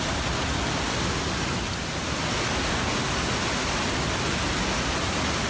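Steady rush of falling water pouring over rocks, an even noise with no breaks.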